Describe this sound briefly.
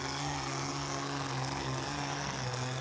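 Pulling tractor's engine running hard and loud as it drags the weight sled down the track.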